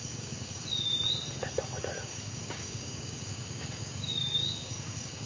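Tropical forest ambience: a short, high, arched whistled call sounds twice, about three seconds apart, over a steady high-pitched insect drone.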